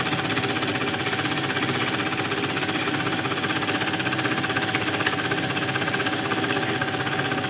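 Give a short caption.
Film projector running: an even, rapid mechanical clatter with a steady high tone.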